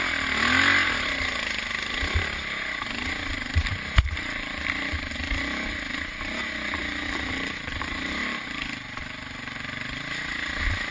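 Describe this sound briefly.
KTM 400 dirt bike engine running through changing revs as it climbs a rocky singletrack trail, its pitch wavering up and down. Knocks and clatter from the bike over rocks come through.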